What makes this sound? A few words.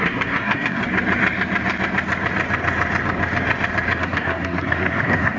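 diesel locomotive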